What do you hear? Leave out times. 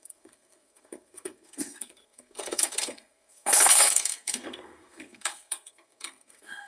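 Small screws and metal parts of a disassembled HP LaserJet 1300 printer being handled: scattered clicks, clinks and scrapes.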